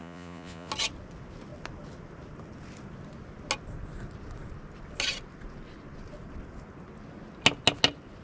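Metal ladle clinking against a metal cooking pot and dishes while stirring: scattered single clinks, with a quick run of three loud ones about seven and a half seconds in.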